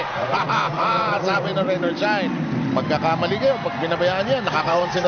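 Mostly speech: a man talking over the steady crowd noise of a basketball arena.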